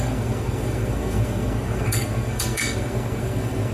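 Sharp metallic clinks of a steel wrench on the nut of a home-made threaded-rod installer tool as it is turned to press a harmonic balancer onto an LS engine's crankshaft: one at the start and three close together around two to three seconds in. A steady low hum runs underneath.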